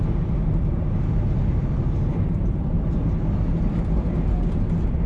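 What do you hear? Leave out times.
Semi truck cruising on the highway, heard from inside the cab: a steady engine drone with road and tyre noise.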